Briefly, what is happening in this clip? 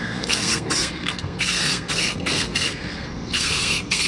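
Aerosol spray paint can hissing in many short bursts, with a few slightly longer ones, as white paint is sprayed into an electric guitar body's cavities.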